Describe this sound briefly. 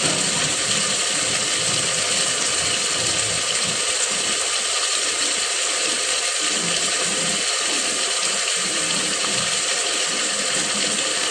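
Steady hissing sizzle of a pot cooking over a wood fire.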